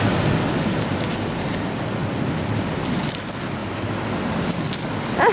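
Sea surf washing on a pebble beach: a steady rushing noise that swells at the start and again about two and a half seconds in, with short rattles of pebbles. A child's brief voice near the end.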